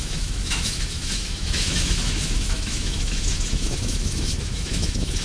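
Coal train hopper cars rolling past: a steady low rumble with scattered sharp metallic clicks from the wheels and couplers.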